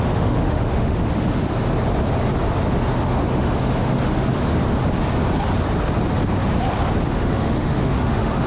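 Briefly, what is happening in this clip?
Motorcycle riding along at a steady speed, its engine running as a low drone under heavy wind rushing over the camera microphone.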